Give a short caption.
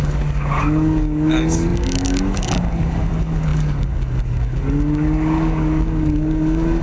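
2010 Mazda Miata's 2.0-litre four-cylinder engine heard from inside the cabin on an autocross run.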